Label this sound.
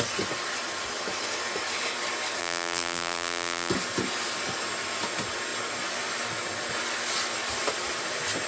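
vacuum cleaner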